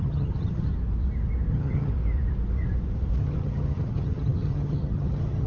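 Steady low rumbling ambience, with a few faint, short bird chirps between about one and three seconds in.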